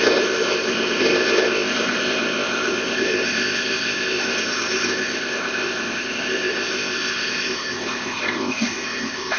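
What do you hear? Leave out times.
Benchtop hollow-chisel mortiser running steadily, its square chisel and auger cutting a mortise in a wooden leg.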